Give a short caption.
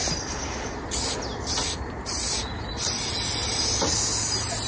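Aerosol spray paint can hissing in several short sprays.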